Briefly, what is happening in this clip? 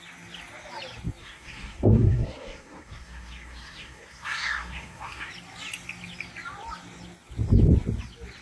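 Small birds chirping steadily in the background.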